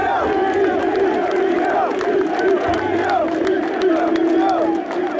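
Rally crowd of many voices cheering and shouting in approval, at a steady loud level throughout.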